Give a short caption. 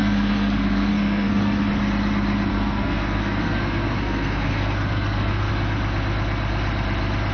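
A modified John Deere pulling tractor's engine idling steadily.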